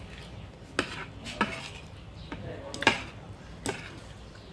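Metal spoon and fork clinking and scraping against a ceramic plate during eating, with four or five sharp clinks spread a second or so apart.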